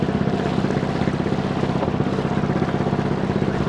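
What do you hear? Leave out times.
Motor boat's engine running steadily at cruising speed, a constant low hum, with water rushing and splashing along the hull.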